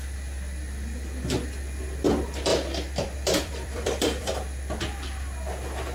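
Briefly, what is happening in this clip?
Thick pumpkin soup simmering in a pot, giving a run of irregular soft plops and pops as bubbles burst through the surface, over a steady low hum.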